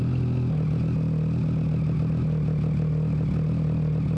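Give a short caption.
Triumph Street Triple's inline three-cylinder engine, just started, idling steadily.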